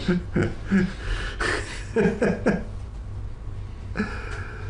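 A man laughing in short chuckles for about three seconds after telling a joke, then settling down.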